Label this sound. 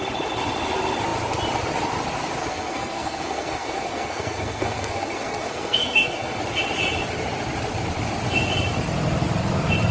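road traffic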